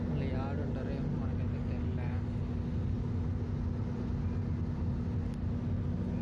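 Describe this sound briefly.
Steady drone of engines and rushing air inside a jet airliner's cabin in flight, with a constant low hum running through it.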